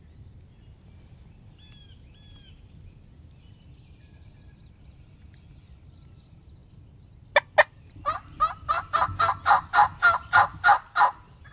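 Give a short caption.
A turkey call imitating a hen: two sharp clucks.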